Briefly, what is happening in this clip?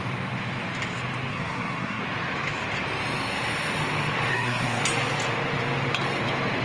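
Steady noise of road traffic from a busy street, with a few short, higher-pitched sounds, some in quick runs, standing out over it now and then.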